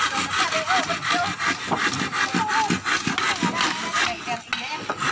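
Hand saw cutting through a wooden plank in quick back-and-forth strokes.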